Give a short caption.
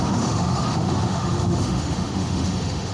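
A1-class tram running on street rails as it comes into a platform stop and slows, a steady low rumble of wheels and running gear.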